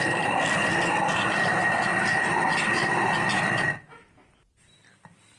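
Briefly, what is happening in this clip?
Hand-turned stone quern (chakki) grinding dried urad beans.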